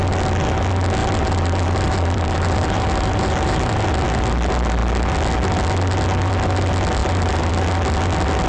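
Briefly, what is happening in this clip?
Car driving at road speed, heard from inside the cabin through a dashcam microphone: loud, steady engine and tyre rumble with a constant high whine over it.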